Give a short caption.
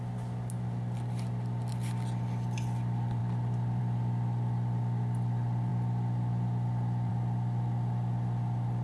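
Steady low electric hum from small aquarium equipment.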